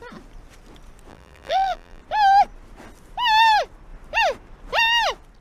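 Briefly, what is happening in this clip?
Giant panda calling.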